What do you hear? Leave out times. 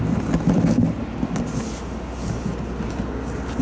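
Cardboard shoe box being handled and its lid lifted off.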